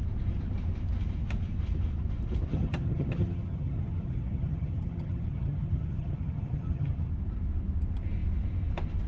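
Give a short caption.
Steady low rumble of a ship under way, with occasional short clicks and rattles.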